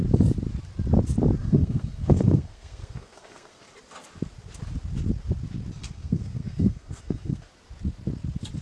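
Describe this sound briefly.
Close-up eating sounds: chewing and sharp mouth clicks over a mouthful of rice and pickle, with fingers working rice on a banana leaf.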